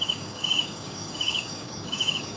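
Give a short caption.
Cricket chirping.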